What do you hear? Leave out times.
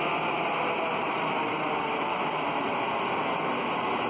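Delhi Metro electric train pulling into the station.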